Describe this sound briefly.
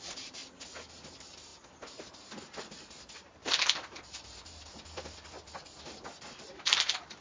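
Aerosol can of VHT engine enamel hissing as paint is sprayed onto an alloy wheel, with several short, louder bursts along the way.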